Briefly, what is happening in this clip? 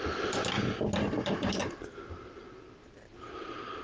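Brass wool scratching and crackling as it is packed tight into a small brass pipe fitting, with clusters of small metallic clicks and scrapes.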